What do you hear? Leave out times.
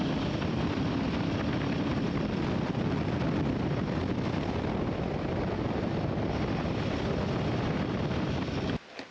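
Wind rushing over the microphone of a moving Royal Enfield Himalayan 450 motorcycle, with the engine faint underneath.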